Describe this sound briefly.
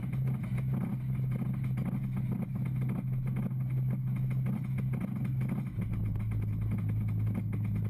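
Steel roller coaster train pulling out of the station and climbing the chain lift hill: a loud, rapid clatter of chain and anti-rollback clicks over a steady low drone from the lift.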